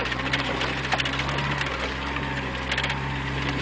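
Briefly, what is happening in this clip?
Jeep's engine pulling over a rough dirt track.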